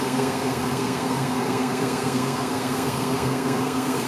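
Steady machine hum in a small room, unchanging throughout, with a few low fixed tones: room tone.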